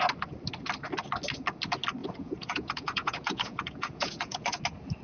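Typing on a computer keyboard: a quick, irregular run of keystroke clicks that stops shortly before the end.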